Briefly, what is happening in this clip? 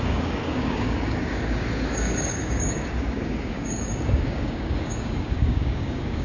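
Steady outdoor ambient noise.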